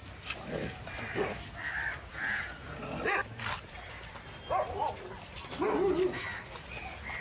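Street dogs barking and yelping: several short calls with gaps between them, the loudest about three seconds in.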